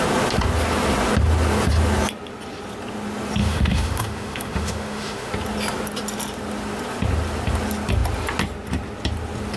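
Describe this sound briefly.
Hands assembling the metal frame of a Neje Master 2 laser engraver: scattered light clicks, knocks and small metallic jingles as the aluminium gantry arm, cable and small nuts and screws are handled and fitted. A faint steady low hum lies underneath.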